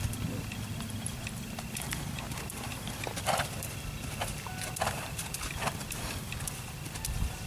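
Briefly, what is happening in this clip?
Horse's hooves trotting on sand arena footing, a muffled beat.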